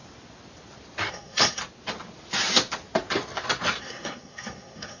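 Sliding-blade paper trimmer cutting a sheet of paper: a sharp click about one and a half seconds in, then a short scraping slide and a run of smaller clicks and paper rustling as the cut pieces are handled.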